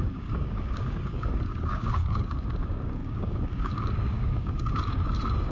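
Mountain bike descending a dirt trail: wind buffeting the microphone and tyres rumbling over the dirt, with frequent clicks and rattles from the bike over bumps. A steady high whine runs under it.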